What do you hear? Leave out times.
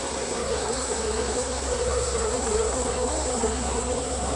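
Steady hum of Japanese honeybees buzzing over the open hive's frames.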